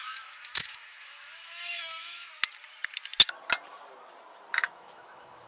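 A handful of sharp metallic clicks and knocks as parts of a scooter's CVT housing are handled and taken off by hand, the loudest about three seconds in. Two short high-pitched warbling sounds come near the start and about one and a half seconds in.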